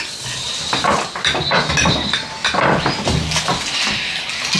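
Mealtime table noises: a utensil and plate clinking and scraping against a glass baking dish as chili fries are served, in a string of short, irregular clicks and knocks.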